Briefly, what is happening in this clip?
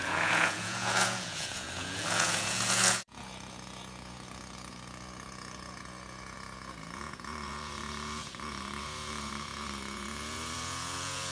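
Small petrol engine running.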